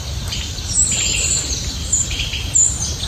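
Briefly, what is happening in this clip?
Woodland ambience: small birds chirping again and again in short, high calls.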